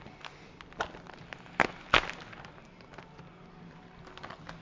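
A few sharp knocks, the loudest about two seconds in, over a faint steady hum.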